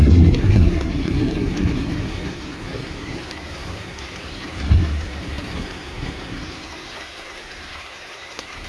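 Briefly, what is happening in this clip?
Thunder rumbling.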